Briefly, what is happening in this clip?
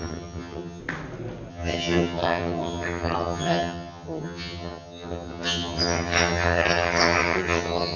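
Table tennis ball clicking off rackets and the table in a rally.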